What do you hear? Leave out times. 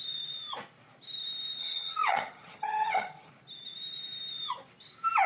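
A dog whining and yelping excitedly.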